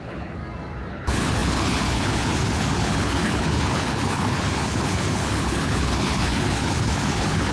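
Steady city street traffic noise, cutting in suddenly and loudly about one and a half seconds in after quieter ambience.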